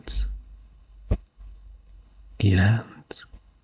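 Only speech: a soft voice slowly counting "seven", then after a pause "eight, nine", with a faint low rumble between the words.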